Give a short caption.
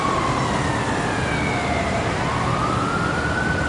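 Steady city traffic noise.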